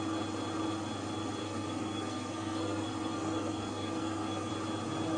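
Metal lathe running with a CBN (elbor) cutter turning a spinning steel workpiece: a steady machine hum with a fixed mid-pitched whine and a faint high whistle, unchanged throughout.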